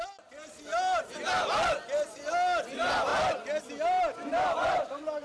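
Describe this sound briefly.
A crowd of people shouting a slogan in unison, over and over.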